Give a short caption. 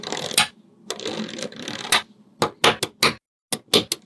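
Small magnetic metal balls clicking and clacking against each other as strips of them are snapped together, pressed and pulled apart by hand. The clicks come fast and irregularly, with short rattling scrapes in between.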